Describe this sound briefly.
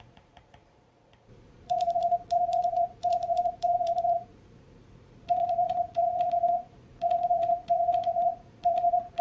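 Clicking of an N0SA SP4 magnetic-tension iambic paddle's levers being pressed.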